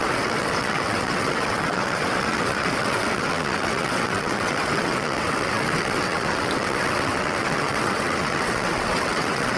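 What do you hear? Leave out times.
Fast, shallow mountain river rushing over rocks and boulders, a steady, even wash of water noise.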